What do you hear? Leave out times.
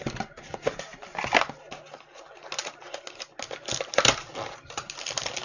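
A Panini Dominion basketball card box being handled and opened by hand: cardboard sliding, scraping and tapping, with a run of sharp clicks and knocks.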